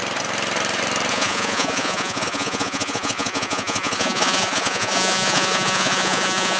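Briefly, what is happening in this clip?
Single-cylinder Tecumseh snowblower engine, fitted with a new adjustable carburetor, running steadily just after starting.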